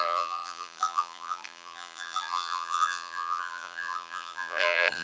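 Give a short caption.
A flock of sheep and goats bleating faintly now and then.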